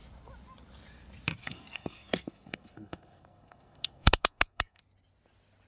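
Handling noise as a camera is moved about against clothing: fabric rustling and scattered knocks, with a quick run of five sharp clicks about four seconds in.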